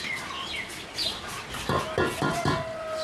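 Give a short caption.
Birds chirping and calling in the background, short rising and falling notes.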